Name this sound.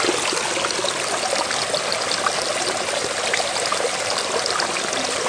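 rushing noise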